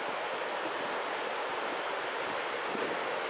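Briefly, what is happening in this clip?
Ocean surf breaking on a beach: a steady, unbroken wash of waves.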